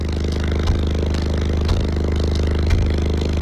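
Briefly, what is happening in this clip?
Car audio system of nine Resilient Sounds Gold 10-inch subwoofers on about 10,000 watts, playing deep sustained bass notes, heard from inside the car's cabin.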